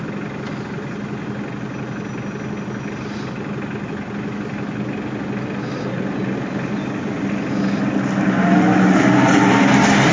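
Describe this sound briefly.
Combine harvester running while harvesting grain.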